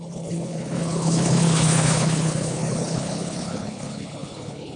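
An engine passing by, growing louder to its peak about one and a half seconds in and then fading away.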